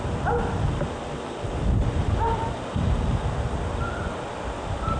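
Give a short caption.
A dog barking a few short times, faintly.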